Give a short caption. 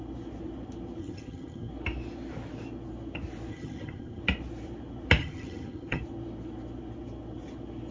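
Wooden rolling pin working pie dough on a floured wooden board.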